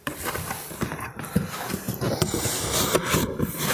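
Cardboard shipping box rustling and scraping as it is lifted up off a unit held in foam packing blocks, a steady irregular crackle of cardboard and foam rubbing.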